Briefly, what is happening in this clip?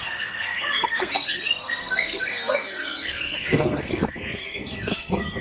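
White-rumped shamas (murai batu) singing in competition, several birds' whistled and chattering phrases overlapping densely.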